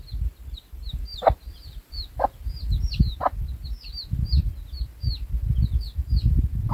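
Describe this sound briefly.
Many short, high chirps from birds, falling in pitch and coming in quick succession, over irregular low rumbling, with a few sharp clicks.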